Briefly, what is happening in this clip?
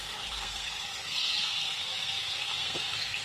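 Chopped shallots, garlic and chilies hitting hot oil in a wok and sizzling hard, the sizzle starting suddenly as they go in. A spatula stirs and scrapes the pan now and then.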